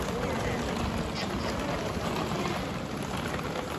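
Ambient bustle of a covered shopping arcade: indistinct chatter of passers-by over a steady wash of crowd and street noise.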